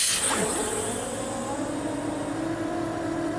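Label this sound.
truck engine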